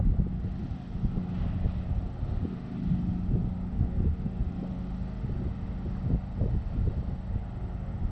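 John Deere LX176 riding lawn mower's engine running steadily, a constant drone with irregular low knocks and rattles.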